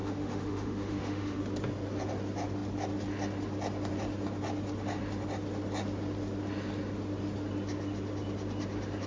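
Pilot V7 Hi-Tecpoint gel pen writing on notepad paper: faint, irregular pen strokes over a steady low hum.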